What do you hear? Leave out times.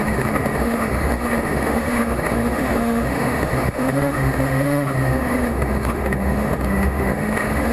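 Class 4 autograss racing car's engine heard from inside the cockpit, running hard on the dirt track, its note rising and falling repeatedly as the driver accelerates and lifts through the corners, over a steady rush of noise.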